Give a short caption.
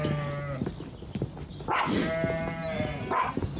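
A flock of Zwartbles ewes and lambs bleating over and over, many wavering calls in quick succession, some overlapping, deep ones and higher ones.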